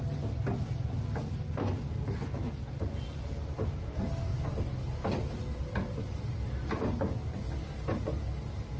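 Instant noodles being stir-fried in a nonstick frying pan: a soft sizzle, with a wooden spatula scraping and knocking against the pan at irregular moments, the sharpest knocks about one and a half seconds in, in the middle and a quick pair a little later. A steady low hum runs underneath.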